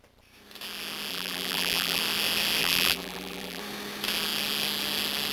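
High-voltage electrical discharge arcing between a wire and tap water in a cup, a sizzling hiss over a steady buzz. It starts about a second in, the hiss drops back for about a second past the middle while the buzz goes on, then it comes back.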